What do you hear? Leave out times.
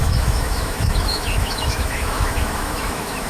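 Yellowhammer singing faintly.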